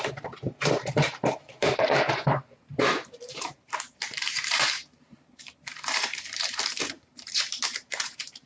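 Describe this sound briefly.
Trading-card hobby box being torn open and its foil-wrapped packs pulled out and ripped open: repeated tearing and crinkling in irregular bursts.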